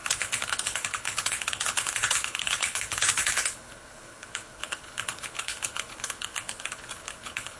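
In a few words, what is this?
computer keyboard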